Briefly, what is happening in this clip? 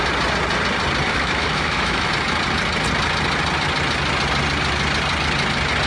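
Tow truck's engine idling steadily.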